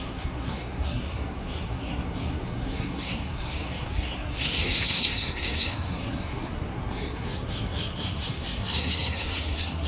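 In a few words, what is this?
bird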